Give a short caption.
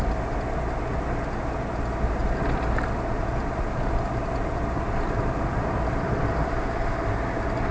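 A car on the move heard from inside the cabin: a steady low rumble of road and engine noise with a faint whine that rises slowly in pitch. A few short clicks stand out.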